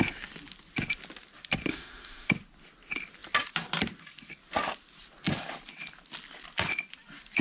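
Pick striking stony ground at the base of a boulder: about ten sharp blows, roughly one a second and unevenly spaced, each with a brief metallic ring.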